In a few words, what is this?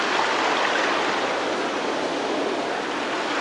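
water ambience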